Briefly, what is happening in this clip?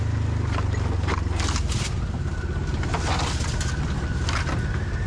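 An off-road vehicle engine runs steadily under load.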